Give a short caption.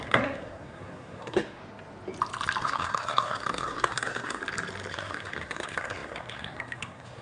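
Hot tea pouring from a stainless steel vacuum flask into glass tea cups, in two long pours with a few light knocks between and after them.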